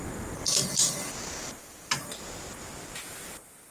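A few short computer clicks: two close together under a second in and a fainter one about two seconds in, over faint hiss that cuts off suddenly near the end.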